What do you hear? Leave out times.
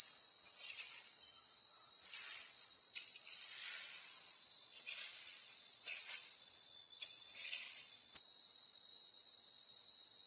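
A steady, high-pitched chorus of crickets or similar insects, with a rake scratching over dry leaves and soil in quick repeated strokes.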